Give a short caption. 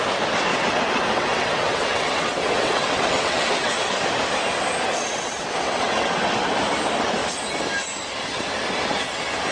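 Coal train of hopper cars rolling past close by: a steady loud rumble with wheels clattering over the rails. Short high wheel squeals come now and then.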